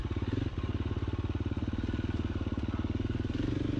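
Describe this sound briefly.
KTM 350 XC-F dirt bike's four-stroke single-cylinder engine running steadily under way on trail, its pitch shifting up and down with the throttle. Scattered short clicks and knocks run through it.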